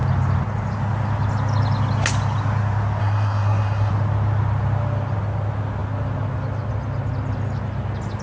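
A single sharp crack of a 7-iron striking a golf ball on a tee shot, about two seconds in, over a steady low rumble.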